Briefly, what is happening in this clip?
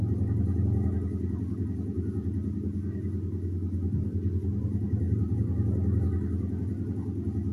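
Steady low rumbling hum that stays even, with no clear events in it.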